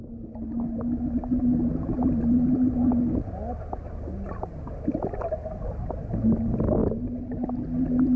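Breath-out bubbles underwater, heard through a submerged camera: muffled bubbling and small pops, with a steady low hum held for about three seconds, twice.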